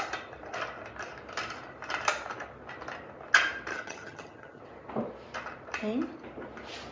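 Irregular small clicks, taps and scrapes of a square metal drive rod being slid through the plastic drums inside an aluminium shade headrail. The sharpest click comes a little under three and a half seconds in.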